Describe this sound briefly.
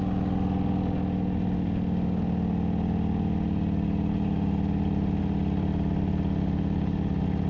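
Harley-Davidson trike's V-twin engine running steadily on the road.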